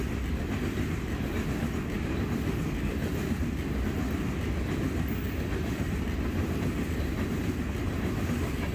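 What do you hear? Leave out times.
Freight train of covered hopper cars rolling past close by: a steady, loud rumble of steel wheels on the rails, with no change in pace or level.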